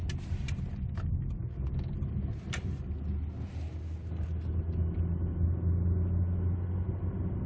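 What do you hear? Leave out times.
Cabin sound of an LPG-fuelled SM5 sedan's engine pulling under acceleration up a gentle grade.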